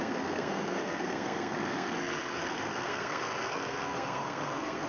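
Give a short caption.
Freightliner semi-truck's diesel engine running steadily as the tractor and its trailer roll slowly over, heard from directly underneath.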